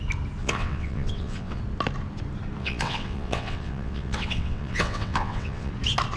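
Pickleball rally: the sharp pops of paddles striking a plastic ball, about eight hits at uneven spacing and coming quicker near the end as the players trade shots at the net, over a steady low rumble.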